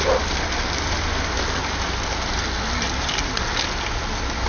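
A bunch of road bicycles riding past, tyres hissing on the tarmac with a few faint clicks, over a steady low rumble.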